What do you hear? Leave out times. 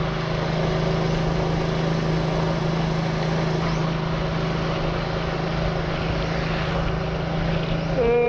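Small motor scooter engine running while riding along a road.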